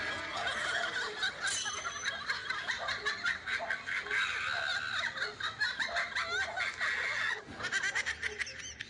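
High-pitched laughter, several voices overlapping, going on throughout and breaking into choppier bursts about seven and a half seconds in.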